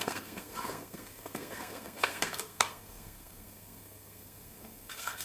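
Plastic bag of cornstarch crinkling as a spoon scoops from it, with small clicks and one sharp click about two and a half seconds in. Near the end, a plastic spoon scrapes and stirs cornstarch into UV resin in a plastic cup.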